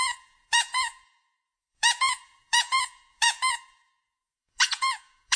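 Rubber squeaky-toy squeaks in quick pairs, repeated about seven times with short silent gaps between them. Each squeak rises and falls in pitch.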